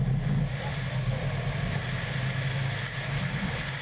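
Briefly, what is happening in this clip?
2011 Subaru WRX's turbocharged 2.5-litre flat-four running hard through a gravel rally course, its pitch rising and falling as the driver accelerates and lifts for corners, over the noise of tyres on loose gravel.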